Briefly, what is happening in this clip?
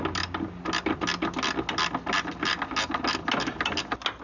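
Ratcheting gear wrench clicking in quick, uneven runs as it turns off the 12 mm nuts holding a Nissan 240SX clutch master cylinder to the firewall.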